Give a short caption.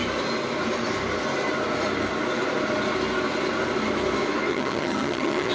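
Electric-motor-driven organic fertilizer granulating machinery running: a steady mechanical drone with a rattling clatter.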